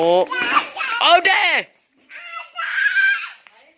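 Children's voices shouting and calling out, high-pitched, the loudest a cry that falls in pitch about one and a half seconds in, followed by a short pause and more calling.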